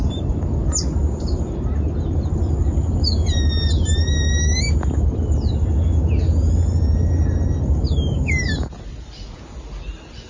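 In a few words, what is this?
animal calls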